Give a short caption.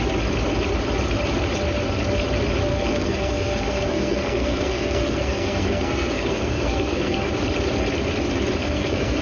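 Water trickling and splashing steadily down an artificial rock waterfall fountain.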